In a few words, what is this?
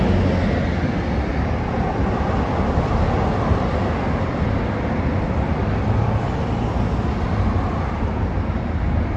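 road traffic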